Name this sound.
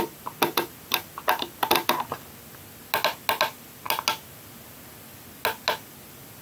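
computer mouse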